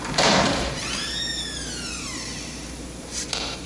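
A hospital room door being opened: a thump of the latch about half a second in, then a drawn-out hinge creak that rises and falls in pitch, and a sharp click near the end.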